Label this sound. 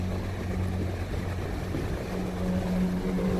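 surf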